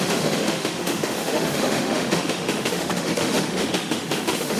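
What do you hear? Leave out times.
Freight cars of a long mixed freight train (centerbeam flatcars, covered hoppers, boxcars) rolling steadily past: a continuous rumble and rattle of steel wheels on the rails, with the clickety-clack of the wheels going over the track.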